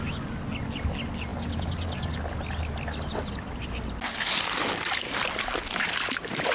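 Small birds chirping in quick short notes over a low rumble; then, about halfway through, water splashing and sloshing as someone wades into a shallow rocky stream.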